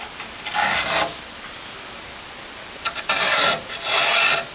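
Pencil on a homemade string compass scraping across wooden chair-back slats as it draws an arc: three rasping strokes, one about a second in and two close together near the end.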